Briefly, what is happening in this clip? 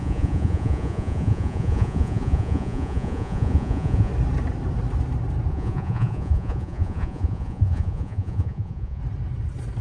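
Cab interior of a 2016 Ford F-550 with its 6.8-litre V10 gas engine under way, engine drone and low road rumble together.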